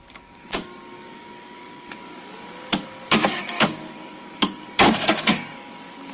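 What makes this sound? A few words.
mechanism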